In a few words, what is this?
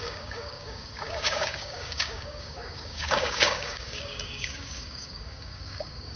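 splashing water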